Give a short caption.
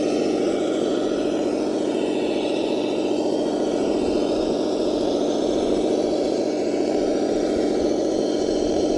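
Simulated engine sound from the Reely sound module in a 1:10 scale Ford Bronco RC crawler, a steady engine note played through its small speaker. The pitch rises and falls gently as the truck is driven, as if the engine were revving lightly.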